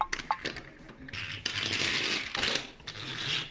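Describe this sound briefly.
Plastic toy car's wheels rolling and rubbing across a glass tabletop as it is pushed back and forth.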